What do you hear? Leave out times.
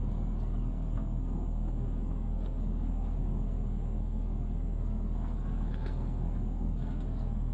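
Mini excavator's diesel engine running steadily close by, a constant low drone, with a few faint clicks and knocks over it.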